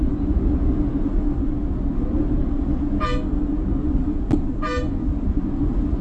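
Steady drone of a bus's engine and road noise heard inside the cab, with two short horn blasts about a second and a half apart near the middle and a single click between them.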